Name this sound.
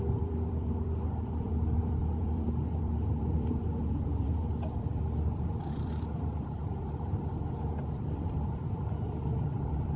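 boat motor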